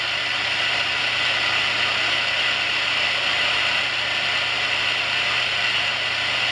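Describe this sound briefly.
4-axis CNC mill's end mill cutting along a metal bar held in a vise, with a steady cutting noise as chips fly off.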